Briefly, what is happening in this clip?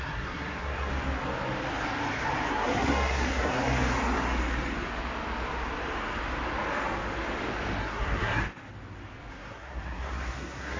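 City street traffic: cars passing one after another over a steady low rumble of engines and tyres.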